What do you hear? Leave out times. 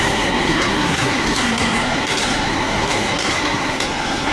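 Inside a JR East 701 series electric train.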